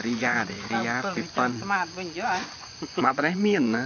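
A man's voice in several short, wavering phrases over a steady, high-pitched drone of insects.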